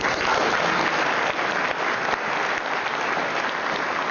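An audience breaks into loud applause, which holds steady.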